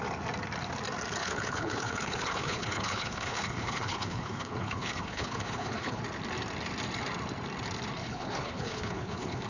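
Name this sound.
ambient noise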